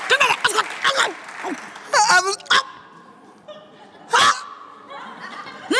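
Applause fading out, then a few short wordless vocal outbursts and laughter, with quiet gaps between them.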